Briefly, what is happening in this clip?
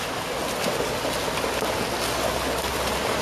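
Water polo players swimming and splashing through the pool, a steady watery wash.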